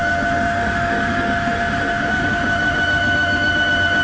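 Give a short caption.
Helicopter turbine engine and rotor running, heard from on board.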